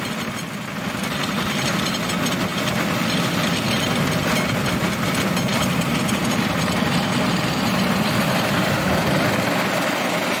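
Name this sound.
rail cart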